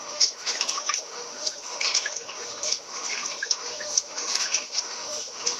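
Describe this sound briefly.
Turbo Capacidade LT13B top-loading washing machine agitating its load in the rinse at the medium water level. Water sloshes and splashes irregularly around the agitator over a steady low hum.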